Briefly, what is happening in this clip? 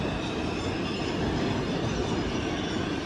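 New York City subway train, of the R142/R142A type, running on the track: a steady loud rumble.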